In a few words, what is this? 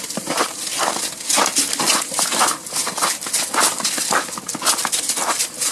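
footsteps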